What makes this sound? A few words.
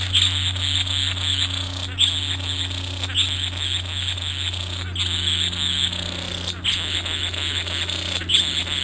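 bowerbird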